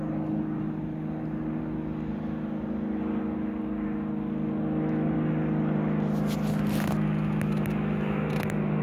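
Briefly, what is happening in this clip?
Single-engine light propeller aircraft flying overhead.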